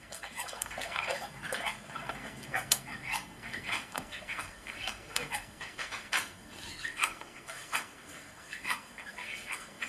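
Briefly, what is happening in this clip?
A dog whimpering and carrying on excitedly while it waits to be fed, with many small sharp clicks and taps scattered throughout.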